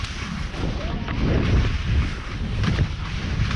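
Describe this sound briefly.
Skis hissing and scraping through soft snow on a fast downhill run, with wind buffeting the microphone in a heavy rumble and several sharp knocks and clicks scattered through it.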